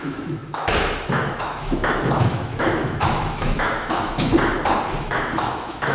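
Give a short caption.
Table tennis rallies.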